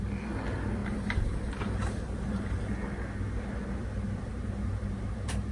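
Steady low hum of running computer hardware, with a few light clicks.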